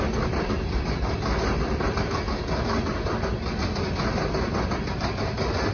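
Freight train of open-top hopper cars rolling past at close range: steel wheels rumbling on the rails in a steady, loud din with many small clicks.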